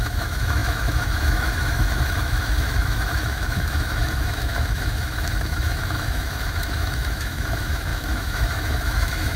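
Small indoor fireplace firework fountains burning on a grate: a steady low rumble and hiss, with faint scattered crackles of sparks.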